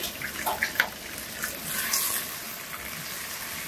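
Onions frying and sizzling in hot oil in a large aluminium pot, with a steel ladle clicking and scraping against the pot. The sizzle flares up about two seconds in as a wet ingredient is spooned into the oil, sending up a cloud of steam.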